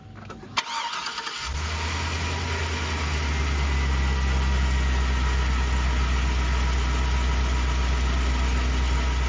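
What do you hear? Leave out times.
A few knocks.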